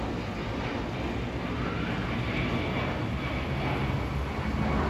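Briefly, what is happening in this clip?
Steady low rumble of an Airbus A330-200F freighter's jet engines as it climbs away overhead, mixed with street traffic. A few short horn beeps sound.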